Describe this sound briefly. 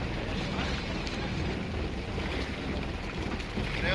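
Steady low rumble of wind on the microphone and sea water around an outrigger fishing boat, with scattered shouts from the fishermen working the net.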